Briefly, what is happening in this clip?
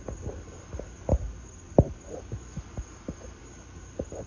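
Irregular low thumps on the microphone, bunched in three clusters, over a steady high insect trill such as crickets.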